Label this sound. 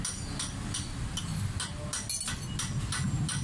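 wrench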